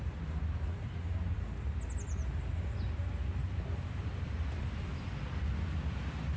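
Outdoor ambience of distant road traffic, a steady low rumble, with a few short bird chirps in the first half, one of them a quick run of four descending notes.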